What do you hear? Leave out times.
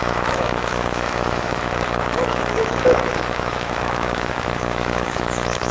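Steady hiss with an electrical hum and crackle, typical of the audio track of an old analog camcorder; no single event stands out.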